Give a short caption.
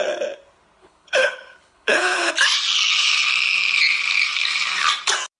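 A man crying hard: a run of short, gasping sobs.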